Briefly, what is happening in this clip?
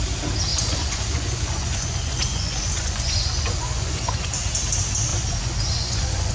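Birds calling in the forest.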